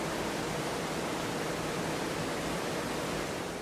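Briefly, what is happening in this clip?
Steady rushing hiss of a large tropical greenhouse's background noise.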